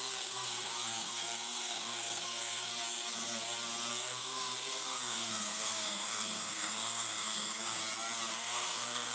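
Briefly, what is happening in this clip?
Chicago Electric angle grinder with a 60-grit flap disc running under load, grinding old body filler (Bondo) off a car's steel roof.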